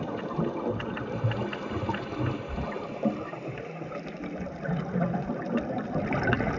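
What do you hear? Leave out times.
Scuba breathing heard through an underwater camera.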